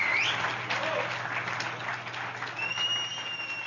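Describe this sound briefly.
Concert audience applauding as the clapping thins out and dies away. Over it come a few high, drawn-out whistles from the crowd.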